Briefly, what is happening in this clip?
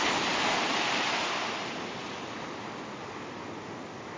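Ocean surf.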